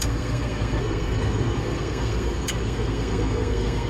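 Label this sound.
tractor engine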